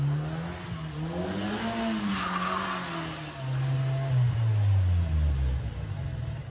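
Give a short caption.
Mazda MX-5 Miata's four-cylinder engine revving up and down as the car is thrown around the lot.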